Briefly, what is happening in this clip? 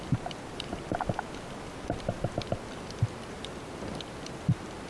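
Underwater ambience over a shallow rocky reef.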